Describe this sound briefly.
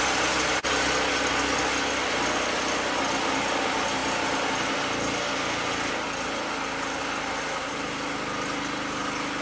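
Predator 212cc single-cylinder four-stroke engine running through a generator-style muffler. It runs steadily.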